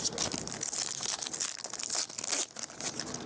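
Foil wrapper of a 2011 Panini Elite football card pack being torn open and crinkled by hand: a dense run of sharp crackles that starts just after the beginning and thins out near the end.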